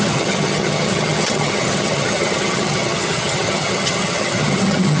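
Steady cabin noise of a Dash 8 twin turboprop heard from inside the cockpit as it rolls along the ground. A single sharp click comes about one and a half seconds in, and a low hum swells near the end.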